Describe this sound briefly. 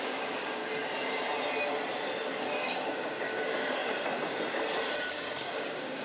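Double-stack intermodal freight cars rolling past close by: the steady noise of steel wheels running on the rails, with a few brief high-pitched wheel squeals.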